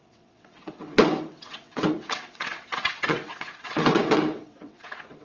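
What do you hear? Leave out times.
Raw silver catfish pieces being tossed and shaken in a plastic bowl.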